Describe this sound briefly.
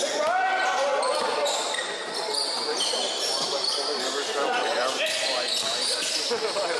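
Basketball game in a large gym hall: a ball bouncing on the hardwood court, sneakers squeaking and players calling out, all echoing.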